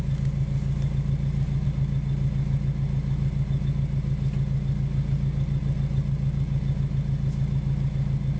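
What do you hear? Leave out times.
Nissan S14's naturally aspirated KA24DE four-cylinder idling steadily through a Motoria 3-inch cat-back exhaust.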